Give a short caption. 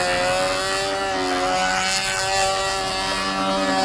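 Control-line stunt model airplane buzzing steadily as it flies circles on its lines.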